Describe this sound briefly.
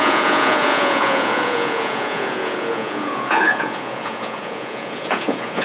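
Wood lathe motor whining as it speeds up.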